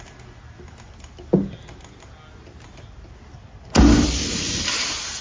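Air hissing out of a punctured off-road tyre through the reamed hole as the plug-kit reamer is pulled out: a loud, steady hiss that starts and stops sharply and lasts about a second and a half, near the end. Before it, quiet handling of the reamer with a small knock about one and a half seconds in.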